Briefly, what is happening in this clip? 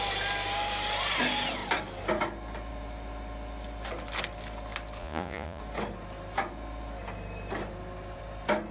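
HWP-140 firewood processor head working on a Hitachi excavator, its engine running steadily underneath.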